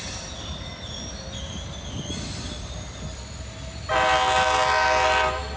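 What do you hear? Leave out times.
Diesel locomotive engine running with a steady low rumble.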